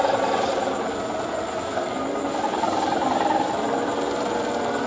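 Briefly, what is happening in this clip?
Kite hummers (sendaren) on high-flying kites droning: several steady tones at once that waver slightly in pitch, going on without a break.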